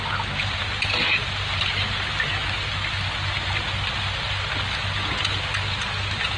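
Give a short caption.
Soaked chana dal scooped by hand from a metal bowl of water and dropped into a stone wet grinder (aattukal), with faint water trickling and dripping and a few light clicks. A steady low hum runs underneath.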